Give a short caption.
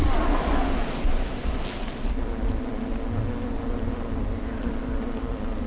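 Honeybee colony buzzing at close range, a steady hum.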